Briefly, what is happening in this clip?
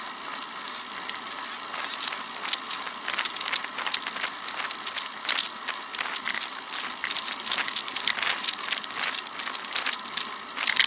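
Irregular crackling and clicking over a steady hiss from a bike-mounted camera rolling over asphalt, road vibration coming through its mount.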